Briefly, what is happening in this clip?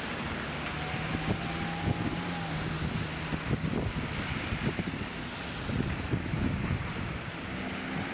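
Street traffic noise with wind on the microphone: vehicles passing and engines running.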